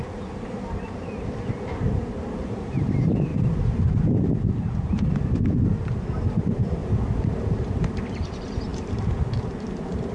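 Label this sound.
wind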